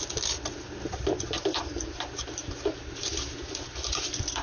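A blade cutting through a corrugated plastic air-intake hose, making faint, irregular clicks and crackles.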